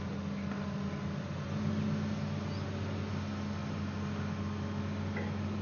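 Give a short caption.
Hitachi Zaxis 200 crawler excavator's diesel engine running steadily under working load as it digs and swings its bucket.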